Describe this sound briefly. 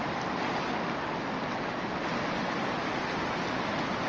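The River Tees in flood, its swollen water rushing steadily.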